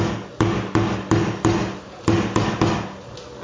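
Handheld immersion (stick) blender run in a series of short bursts, puréeing a chickpea mash in a bowl, with sharp knocks as the blender head is worked against the food and bowl. It stops shortly before the mash reaches a smooth consistency.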